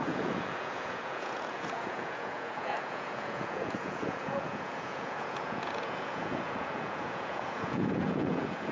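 Wind buffeting the microphone over a steady outdoor rumble, with a louder burst near the end.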